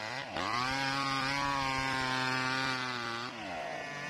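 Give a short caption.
Two-stroke gasoline chainsaw cutting through coconut palm trunk. The engine runs continuously.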